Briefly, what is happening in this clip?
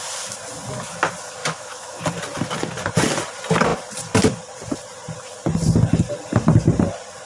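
Hands handling an art kit's cardboard box and clear plastic carry case: scattered taps, clicks and rubbing of cardboard and plastic.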